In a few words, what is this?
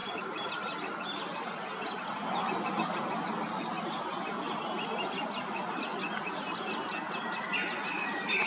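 birds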